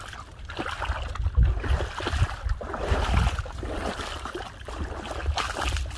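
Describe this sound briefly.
Dogs (German Shorthaired Pointers) wading and splashing through shallow water in irregular sloshing steps.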